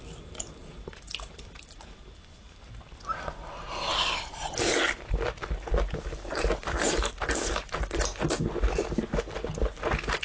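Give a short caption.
Close-miked wet chewing of a big mouthful of sauce-coated raw seafood, a chewy sound.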